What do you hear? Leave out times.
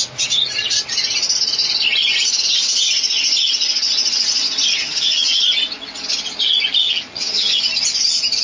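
A large flock of budgerigars chattering together, a dense stream of short chirps, warbles and squawks.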